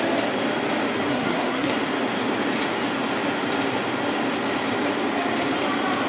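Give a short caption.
Large heavy-duty engine lathe running: its headstock gearing and spindle keep up a steady mechanical clatter and hum.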